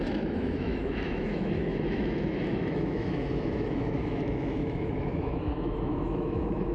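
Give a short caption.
Blue Angels F/A-18 Hornet jets flying overhead: a loud, steady jet engine noise.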